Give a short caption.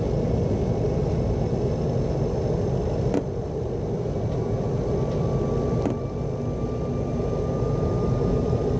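Steady rumble of a moving electric passenger train heard from on board. A thin whine climbs slowly in pitch through most of it, typical of traction motors as the train picks up speed.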